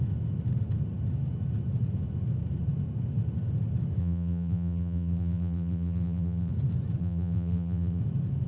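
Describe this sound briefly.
Steady low rumble of a Boeing 737-800's CFM56-7B engines and the airflow over the fuselage, heard inside the cabin over the wing during the climb after takeoff.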